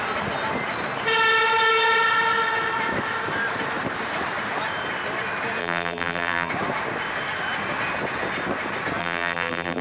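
A vehicle horn sounds once for about a second and a half, one steady note, over the steady road and engine noise of a vehicle driving through a road tunnel.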